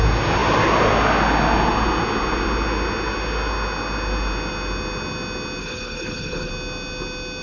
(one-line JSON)
{"title": "Rambouillet, France - Doorbells problem", "date": "2019-01-01 17:00:00", "description": "Walking in the Rambouillet city, I was intrigued by a curious sound. It's a doorbell problem. I stayed behind and recorded the unpleasant whistling. An old lady explains me it doesn't work and bawls out her small dog.", "latitude": "48.64", "longitude": "1.83", "altitude": "155", "timezone": "GMT+1"}